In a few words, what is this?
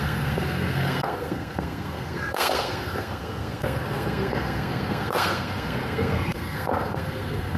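cricket bat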